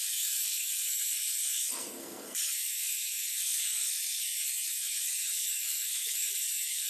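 Stovetop pressure cooker whistling: steam hisses loudly out under the weight valve as the cooker reaches full pressure. The hiss falls away briefly a little after one and a half seconds in, then comes back just as strong.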